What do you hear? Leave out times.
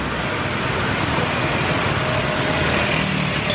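Steady street traffic noise with a continuous low rumble of passing vehicles.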